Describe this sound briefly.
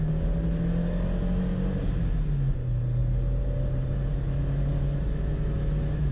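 A 1989 Chevrolet Chevette 1.6 SL's four-cylinder engine, heard from inside the cabin as the car pulls away and drives. It runs low for the first part.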